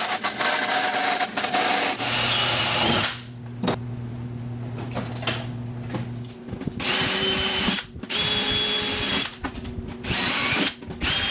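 A bandsaw cutting aluminum sheet, then a cordless drill drilling holes through aluminum sheet in several short bursts in the second half, each with a high whine from the motor.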